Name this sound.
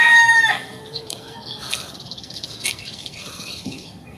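rooster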